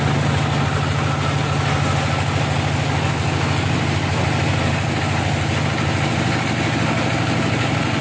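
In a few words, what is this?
sawmill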